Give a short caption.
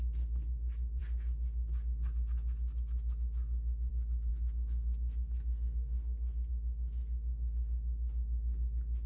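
Steady low rumble with many small clicks and taps over it.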